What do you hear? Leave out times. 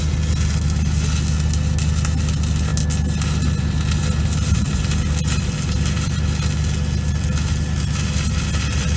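Stick welding arc from a Deko welder crackling and sizzling steadily as the rod burns into old, rusty steel, over a steady low hum.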